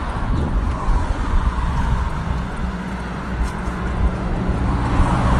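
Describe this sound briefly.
Street traffic noise: a steady low rumble.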